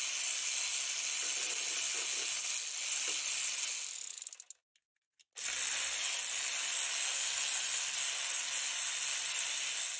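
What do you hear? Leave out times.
Cordless electric ratchet running in three long bursts, a steady high-pitched whir as it spins bolts.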